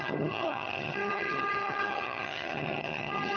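A horn sounding two steady, even-pitched blasts, each about a second long, with voices in the street around it.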